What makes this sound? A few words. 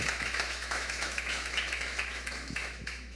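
applause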